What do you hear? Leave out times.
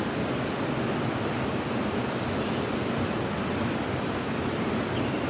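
Steady rush of flowing river water.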